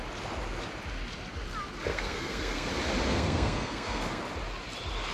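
Small waves breaking and washing over a pebble beach, a steady surf hiss that swells past the middle and eases, with wind rumbling on the microphone and faint voices of people on the beach.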